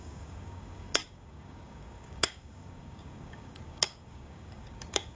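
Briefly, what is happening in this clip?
Sharp clicks of flakes snapping off the edge of a Texas tabular flint blade under a copper-tipped pressure flaker, during finishing pressure flaking.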